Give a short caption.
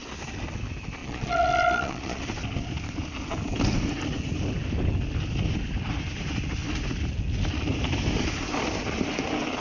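Mountain bike riding a snowy forest trail: a steady rumble of tyres and rattling frame, with wind on the microphone.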